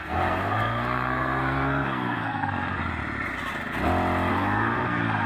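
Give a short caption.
Brush cutter engine, fitted with a wheat-reaping attachment, running hard while cutting standing wheat.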